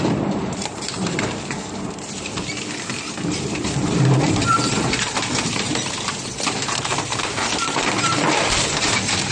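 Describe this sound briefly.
Twin-shaft shredder's slow-turning hook-toothed cutters tearing and crushing car body panels: continuous crunching, cracking and squealing of torn sheet metal over a steady drive hum.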